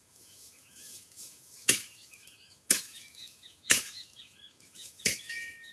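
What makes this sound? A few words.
machete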